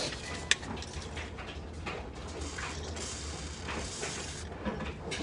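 Small metal clicks from hand tools working around the fuel pump hose fittings, with a sharp click about half a second in. A little past the middle comes a high hiss of about a second and a half, like a WD-40 aerosol can spraying the stuck hose to loosen it.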